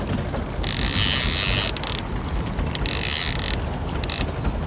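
Multiplier fishing reel ratcheting in spurts of a second or so, with a pause between each, as a hooked fish is played on a bent trolling rod. A low steady rumble from the boat's outboard motor runs underneath.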